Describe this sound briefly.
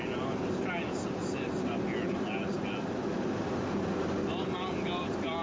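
Steady engine and road drone inside a vehicle's cab, with a man's voice over it.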